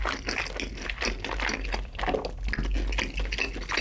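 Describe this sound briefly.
Close-miked biting, crunching and chewing of a crispy Bburinkle seasoned fried chicken drumstick, with a dense run of crisp crackles throughout.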